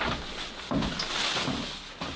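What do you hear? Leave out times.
Clear urethane plastic window sheet rustling and crinkling as it is handled and fitted into place, with a few sharp knocks.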